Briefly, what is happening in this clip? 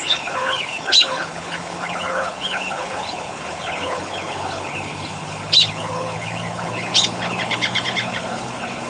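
Birds calling at dusk: many short, high chirps and whistles scattered throughout, with faint honking calls repeating in the background and a faint low drone underneath.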